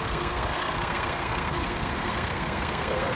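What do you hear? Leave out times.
Tow trucks' engines running in the street, with a steady low rumble.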